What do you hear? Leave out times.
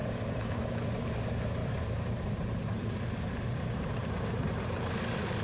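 Single-engine hovercraft running steadily, its engine, lift fan and twin propellers making a continuous noise with a strong low hum.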